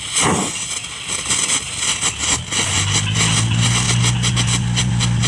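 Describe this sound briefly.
A small ground firework burning.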